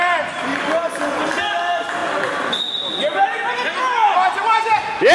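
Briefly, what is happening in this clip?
Spectators' voices shouting and talking in a gymnasium during a wrestling bout.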